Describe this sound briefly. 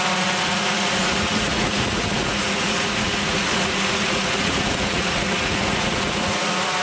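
Steady multi-pitched hum of a multicopter drone's electric motors and propellers in flight.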